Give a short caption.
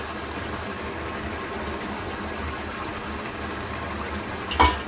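Chicken curry simmering and sizzling in a kadai as a steady hiss.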